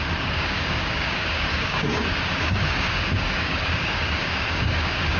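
Cardboard box and clear plastic display case being handled as the case is lifted out: a few soft knocks and taps, the sharpest about one and a half seconds in, over steady room hiss.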